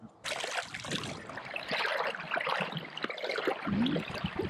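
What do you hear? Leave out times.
Water dripping and trickling in small scattered splashes, as off a kayak paddle.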